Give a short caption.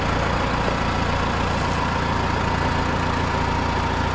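Compact utility tractor's engine running steadily at low speed, working under the load of a small metal building carried on its front pallet forks and rear three-point hitch.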